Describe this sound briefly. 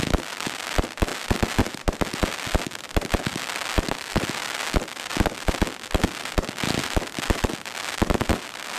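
Consumer aerial fireworks going off in rapid succession: many sharp shots and bangs.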